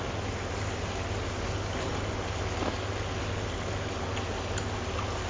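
Meat sizzling steadily on a grill pan over a portable gas stove: an even hiss with a few faint crackles, over a constant low hum.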